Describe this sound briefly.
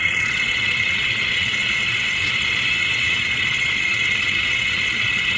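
Film projector running, a steady mechanical clatter without a break.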